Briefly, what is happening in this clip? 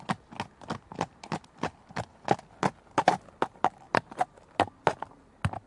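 A single horse trotting on tarmac, its hooves clip-clopping in a steady quick rhythm.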